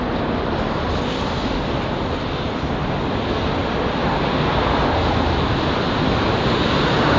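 Steady city street noise: a constant rush of road traffic, growing a little louder near the end.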